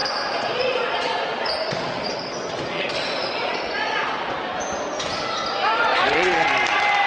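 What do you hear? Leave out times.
Basketball being dribbled and bounced on an indoor court during a game in a sports hall, with voices of players and spectators calling throughout.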